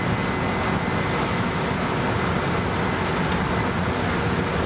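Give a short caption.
Case IH 8250 combine harvesting standing corn with a Drago GT corn header: a steady mechanical drone of the engine and threshing, with a thin high whine running through it.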